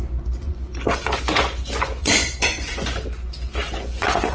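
Paper and sticker sheets being handled on a desk: a few soft rustles and light taps or clicks, the sharpest about two seconds in, with scissors being picked up near the end.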